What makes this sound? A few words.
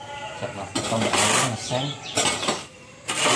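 trowel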